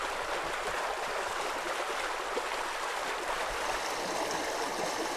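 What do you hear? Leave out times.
Running water flowing steadily.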